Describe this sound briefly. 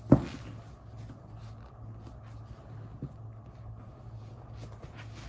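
A foam exercise mat being handled, lifted and rolled up on a tiled floor: soft scuffs and small clicks.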